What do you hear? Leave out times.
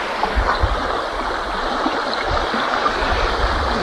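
Small taiga river running over a shallow riffle: a steady rush of water, with a few faint low bumps.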